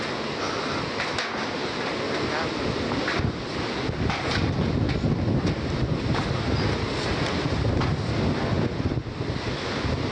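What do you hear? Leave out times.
Steady rush of the Iguazu River and the distant Devil's Throat falls, with wind buffeting the microphone.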